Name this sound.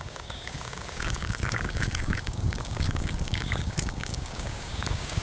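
pouring water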